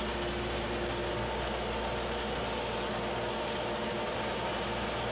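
Table saw motor running steadily with a constant hum and whine and no cut being made.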